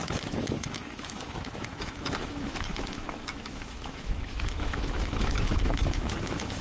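Mountain bike riding down a rough dirt trail: tyres rolling and crunching over stones, with frequent sharp rattling clicks from the bike. A low rumble swells and is loudest about four to six seconds in.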